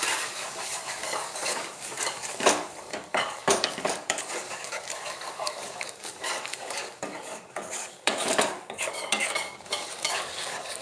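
A spatula stirring and scraping grated beetroot cooked down with sugar around a frying pan, in irregular strokes that clack against the pan, with sizzling underneath as the sugar mixes into the halwa.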